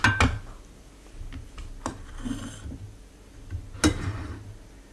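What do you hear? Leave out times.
Plates and bowls clinking and knocking as they are handled and set down on a table.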